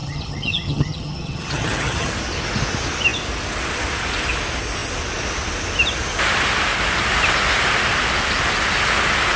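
Water spraying from a garden hose nozzle onto vegetable plants, a steady rain-like hiss that grows louder from about six and a half to nine and a half seconds in. Short high chirps sound now and then over it.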